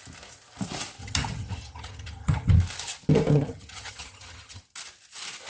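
Decoupage paper rustling and crinkling as it is handled and folded around a box on a cutting mat, with two dull thumps in the middle.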